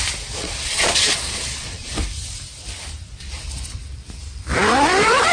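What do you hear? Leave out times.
Tent door zipper being opened, with a few short scrapes and rustles of the canvas.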